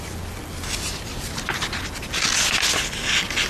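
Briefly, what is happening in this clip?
Pages of a book being handled and turned close to a microphone.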